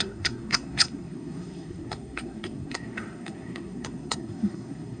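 A quick run of four sharp clicks, each louder than the last, in the first second, then a looser run of softer clicks about two seconds in, over a steady low hum.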